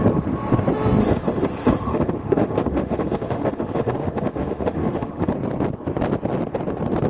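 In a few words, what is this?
siren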